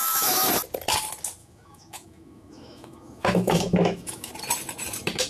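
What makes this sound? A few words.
power tools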